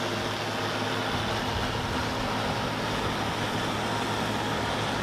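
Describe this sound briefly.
Allis-Chalmers 190XT tractor engine running steadily under load while it drives a Gehl 750 forage harvester chopping standing corn for silage.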